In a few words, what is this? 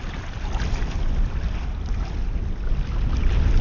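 wind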